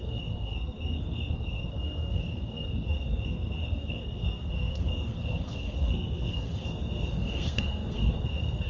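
Crickets chirping in a steady, evenly pulsing high trill over a low, constant background rumble of noise.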